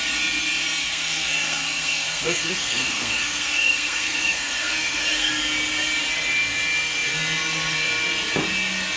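Electric fire alarm bell ringing without a break, a steady metallic clatter, sounding during a test of the fire alarm control panel.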